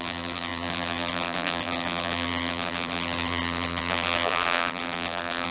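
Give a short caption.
Toyota FJ40 Land Cruiser engine running at low speed as the truck crawls over boulders.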